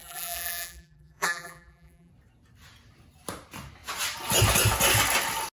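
10 hp Briggs & Stratton L-head engine being pull-started on its recoil rope near the end, the rope whirring out and the engine turning over with low thumps but not firing: it will not start. Before that, a short hiss in the first second and a couple of sharp clicks.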